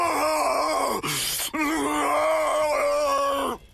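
A man's voice letting out two long, drawn-out crazed cries, with a sharp breath between them just after a second in.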